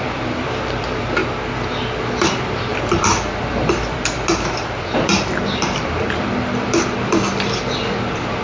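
Close-up eating sounds: a scattered run of sharp clicks and wet smacks of chewing, loudest about three and five seconds in.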